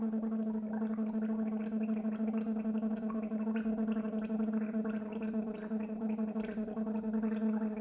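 A woman gargling water while voicing one long, steady pitch, the gurgle fluttering over the held tone. This is a voiced gargle used as a voice exercise: the water puts a resistance against the voice, on the same principle as bubbling into water.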